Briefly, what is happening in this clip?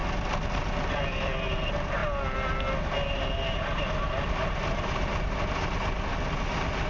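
Heavy diesel machinery running steadily, a container handler and trucks working, with a wavering whine over the engine rumble.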